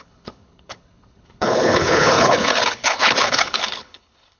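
Skateboard wheels rolling loudly on rough concrete, starting suddenly about one and a half seconds in. Sharp cracks of the board and a slam follow near the end as the skater falls, and the noise stops about four seconds in. A few light knocks come before it.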